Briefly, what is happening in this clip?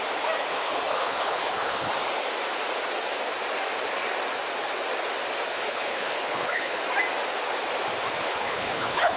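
Steady rush of flowing river water.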